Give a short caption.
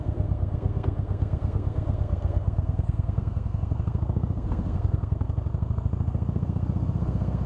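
2008 Harley-Davidson Heritage's V-twin engine running under way at low town speed, a steady, rapid, low beat of firing pulses.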